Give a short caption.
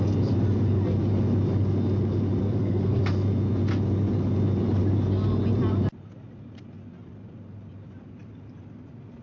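A turboprop airliner's engines and propellers drone steadily, heard from inside the cabin.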